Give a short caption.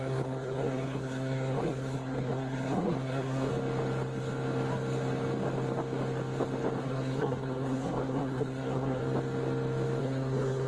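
Motorboat engine running.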